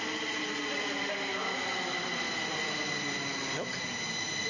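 Stockholm metro train pulling out of the station: electric motor whine and running noise on the rails, with several steady high tones. The motor pitch sinks slowly as the train moves away, and a brief rising squeal comes near the end.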